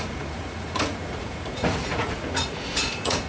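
Light metallic clicks of Silver Reed 840 knitting-machine needles being pushed by hand along the needle bed into forward position, one needle at a time. About seven irregular clicks in four seconds.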